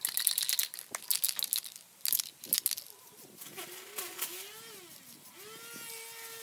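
Aerosol spray-paint can hissing in three short bursts, about a second apart. It is followed by an engine whose pitch wavers up and down and then holds a steady hum.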